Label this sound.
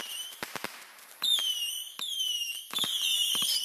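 fireworks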